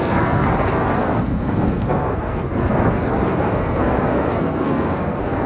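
Steady rush of wind over a GoPro's microphone mixed with the hiss of a snowboard riding through deep powder snow.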